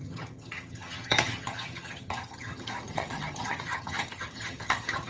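Metal spoon stirring thick flour batter in a glass bowl, with irregular clinks and scrapes of the spoon against the glass.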